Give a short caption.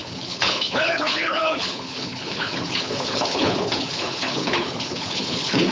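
Seawater spraying and pouring in through leaks in a submarine compartment, a steady rushing hiss.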